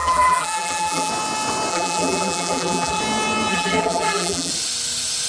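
Train horn sounding a chord of several steady tones over the rumble and clatter of a moving train, louder in its first half-second; a lower steady tone takes over about four and a half seconds in.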